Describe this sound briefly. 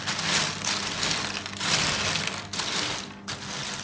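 A hand stirring and rummaging through a pile of dry, curled wood-bark chips: crisp rustling and crackling in a series of bursts, with short pauses between them.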